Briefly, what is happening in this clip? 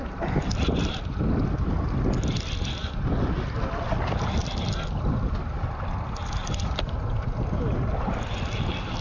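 Wind buffeting the microphone on an open boat at sea: a loud, steady low rush.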